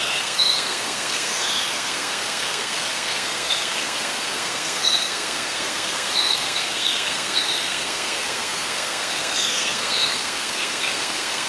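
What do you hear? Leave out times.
Birds calling in the forest.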